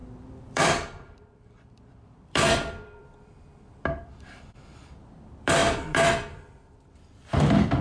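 A hammer strikes a wooden board held against a bicycle's bottom bracket shell, driving an eccentric adapter in flush. There are five sharp knocks a second or more apart, the fourth and fifth close together, each ringing briefly. A longer, heavier knock comes near the end.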